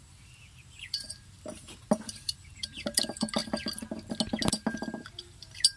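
Teaspoon clinking quickly and irregularly against the sides of a glass cup while stirring powdered milk into hot water, louder and busier about halfway through.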